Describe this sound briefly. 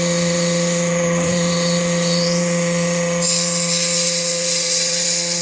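Hydraulic power unit of a metal-chips briquetting press running with a steady whining hum.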